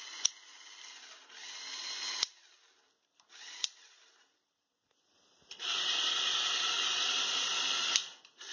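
Small electric LEGO motor whirring as it spins the propeller of a LEGO boat's outboard-style drive. It runs in several stretches that start and stop abruptly, with a near-silent gap in the middle; the loudest run is about five and a half to seven and a half seconds in.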